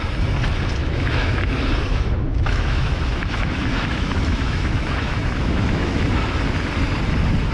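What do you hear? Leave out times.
Mountain bike descending a dry dirt trail: tyres rolling and crunching over dirt and loose stones, with wind buffeting the action-camera microphone.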